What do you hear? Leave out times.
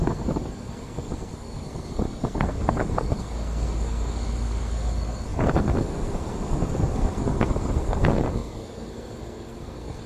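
1984 Carrier Round One heat pump outdoor unit running in cooling mode: the steady rush of the condenser fan over the compressor's hum.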